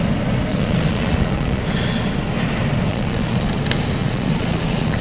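Steady rushing wind in a snowstorm, with a couple of faint clicks about three and a half seconds in and near the end.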